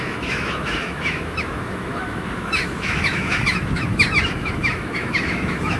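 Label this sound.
bird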